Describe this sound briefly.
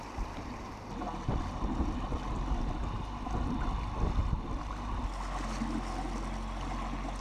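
Small motorboat under way: its engine hums steadily under a constant wash of water rushing past the hull and wind buffeting the microphone.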